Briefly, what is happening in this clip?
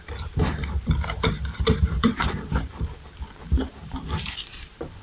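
Wire whisk stirring thick chocolate cake batter in a glass bowl: soft wet squelching with irregular light clicks of the wires against the glass.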